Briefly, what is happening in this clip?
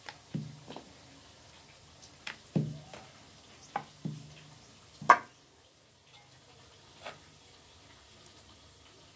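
Wooden rolling pin knocking and rolling on a wooden board (chakla) as a small round of wheat dough is rolled out, a scattering of light, irregular knocks.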